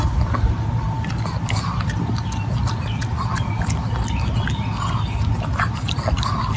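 A pug chewing and tearing at grass: a run of irregular crunching clicks.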